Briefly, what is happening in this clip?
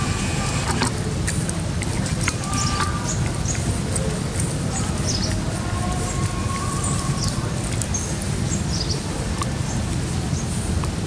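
Outdoor ambience: short high bird chirps now and then over a steady low rumble.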